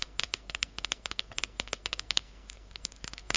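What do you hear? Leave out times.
An unseen object scratched and handled close to the microphone: a dense run of irregular crackly scratches and clicks.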